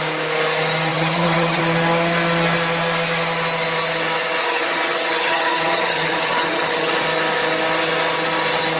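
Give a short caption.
Parkside random orbital sander running steadily, its coarse 40-grit 125 mm hook-and-loop disc scrubbing bare pine: an even motor hum under a constant sanding hiss.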